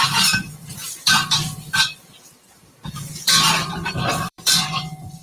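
Wok shovel clanking and scraping against a cast iron wok as strips of beef are stir-fried, in several short bursts of clinks with brief metallic ringing. The clatter cuts off suddenly about a second before the end.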